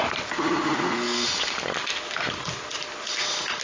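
Scattered small clicks and taps from fly-tying tools and materials being handled at the vise while a dubbing loop is set up.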